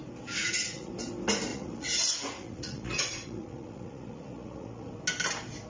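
Cookware handled on a gas stove: about five short clatters and scrapes of a dish and a wok against the metal grate.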